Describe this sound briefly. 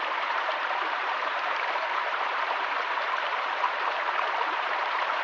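Small rocky stream flowing over stones and low cascades: a steady rush of running water.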